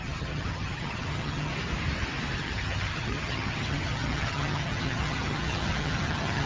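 Steady rushing street noise picked up by a phone microphone, an even hiss over a low rumble that grows a little louder.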